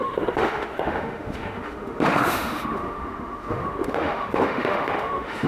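Neighbourhood fireworks and firecrackers going off: a scattered string of sharp bangs and pops at uneven intervals, the loudest about two seconds in.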